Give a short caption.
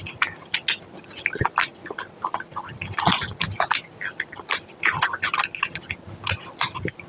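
Close-miked chewing of chicken curry and laccha paratha: a steady stream of wet mouth clicks and smacks, broken by a couple of short pauses.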